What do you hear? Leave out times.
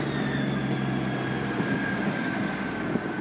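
EMR Regional diesel multiple unit moving off past the platform.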